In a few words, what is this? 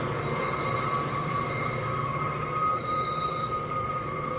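diesel locomotive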